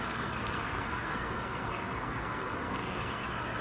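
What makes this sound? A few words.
nuthatch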